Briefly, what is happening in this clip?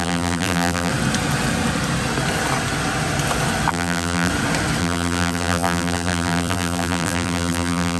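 Mutton korma simmering in the pot, with faint bubbling and a few small pops over a steady low hum.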